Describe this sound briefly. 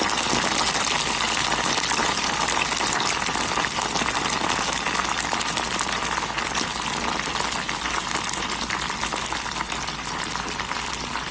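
Onion rings sizzling in oil in a frying pan, a fine crackle with scattered pops.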